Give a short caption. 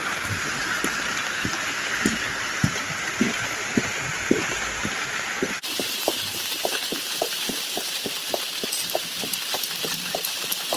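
Steady rain from Hurricane Hilary's remnants, with many individual drops ticking close by, over the rush of floodwater running through the arroyo.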